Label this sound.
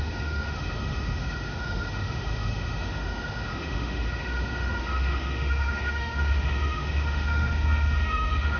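siren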